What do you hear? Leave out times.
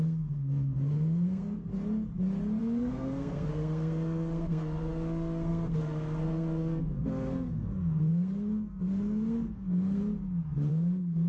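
Mercedes C280 (W202) engine, exhaust open from the catalytic converter back, heard from inside the stripped cabin, its revs repeatedly climbing and dropping with short stretches held steady.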